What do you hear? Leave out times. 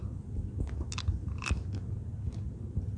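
Close-miked mouth sounds of eating a Jolly Rancher hard candy: irregular wet clicks and small crunches as the candy is worked against the teeth, right at a clip-on microphone held to the lips.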